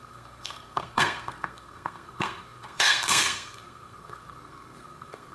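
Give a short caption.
Plastic DVD keep case being handled and pried open: a series of sharp plastic clicks and snaps.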